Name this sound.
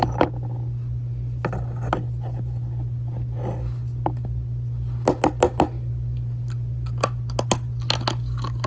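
slate pencil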